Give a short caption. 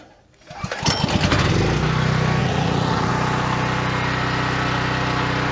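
CAT portable generator's gasoline engine starting.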